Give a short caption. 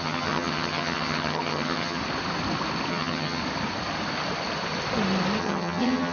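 Stream water flowing steadily, with a thin steady high tone running above it and a couple of sharp clicks.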